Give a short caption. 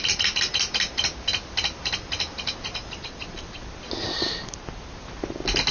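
Small thermoacoustic heat engine model running on its residual heat after the burner is put out.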